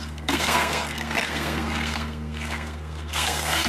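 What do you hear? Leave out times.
Water-fed hydro hoe spraying into gritty concrete mix in a wheelbarrow as it is pushed and pulled through: a continuous hiss of water and grinding scrape of gravel.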